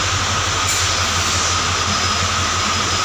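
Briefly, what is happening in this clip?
Indian Railways passenger coaches rolling past on the rails as the train departs the station: a loud, steady rumble and hiss of wheels on track, with a thin steady whine over it.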